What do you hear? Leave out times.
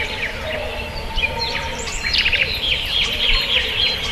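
Many birds calling and singing at once: a busy, overlapping chorus of short chirps, trills and whistles, over a steady low rumble.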